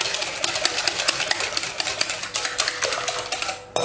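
Wire whisk beating a thin egg-and-milk batter in a glass bowl: fast, rhythmic clicking of the wires against the glass with liquid sloshing, stopping shortly before the end.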